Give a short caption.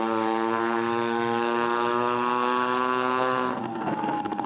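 Honda Urban Express moped's small two-stroke single-cylinder engine running under way, its note rising and falling with the throttle.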